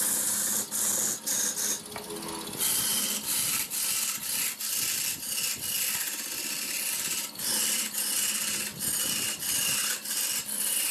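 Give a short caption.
Hand-held turning tool cutting into a large spinning log on a wood lathe and throwing off chips: a quick series of hissing, tearing cuts with short gaps between them, over a steady hum.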